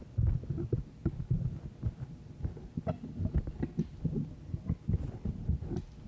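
Irregular soft low thumps and light clicks of hands handling and pressing a small metal organ pipe between the fingers.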